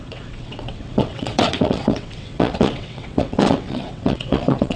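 Clockwork gramophone motor's mainspring being wound by its crank handle: uneven short clicks from the winding mechanism, starting about a second in and coming several a second.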